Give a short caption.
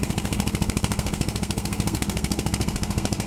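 Boat engine running steadily: a loud low hum with a fast, even pulse.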